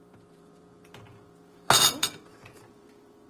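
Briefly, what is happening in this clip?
Steady low hum with a few faint ticks.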